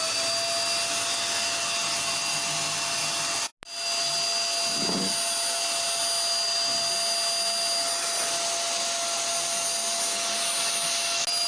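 Philips vacuum cleaner running just after switch-on, its motor whine settling onto a steady pitch over the rush of air. The sound breaks off for an instant about three and a half seconds in, picks up again, and gets louder near the end.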